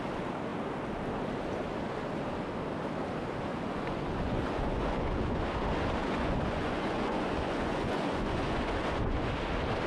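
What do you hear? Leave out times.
Whitewater rapid rushing steadily.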